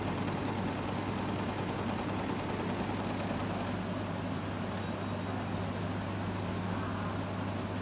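Computerized embroidery machine running and stitching, a steady mechanical noise over a constant low hum.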